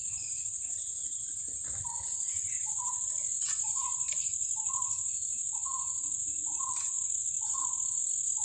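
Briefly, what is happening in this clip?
Steady high-pitched drone of insects, crickets or cicadas.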